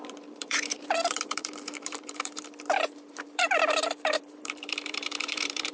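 Busy clicks, taps and rattles of a Bose SoundTouch 20 speaker's plastic housing and power adapter being handled and turned over, with a few short squeaky scrapes. A faint steady hum sits underneath.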